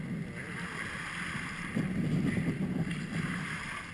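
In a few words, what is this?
waves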